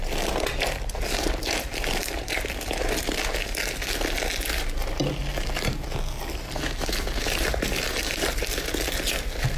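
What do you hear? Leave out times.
Purple slime being kneaded and squished by hand, a dense run of small clicks and pops as the mass is folded and pressed.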